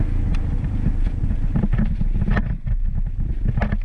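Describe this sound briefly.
Dirt bike engine running while the bike is ridden along a trail, its pitch rising and falling with the throttle.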